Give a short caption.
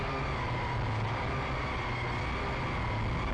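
Quadcopter's electric motors and propellers running, heard up close from the aircraft's own camera: a loud, steady whine whose pitch wavers slightly as the throttle shifts.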